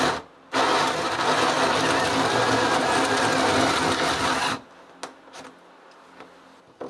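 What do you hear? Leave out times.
Cordless drill boring into the underside of a desktop board.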